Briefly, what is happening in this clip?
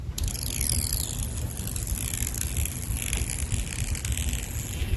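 The white protective film being peeled slowly off a new iPhone 15's screen.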